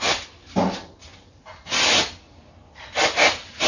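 An aerosol rust-remover spray squirted in short hissing bursts onto rusted screws to loosen them. There are about six quick squirts, with a longer one about two seconds in.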